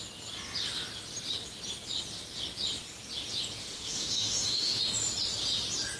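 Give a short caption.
Morning birdsong from many small birds chirping rapidly and continuously.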